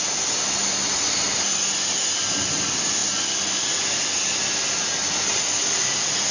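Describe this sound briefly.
Steady workshop machinery noise: a loud, constant hiss with a faint low hum under it.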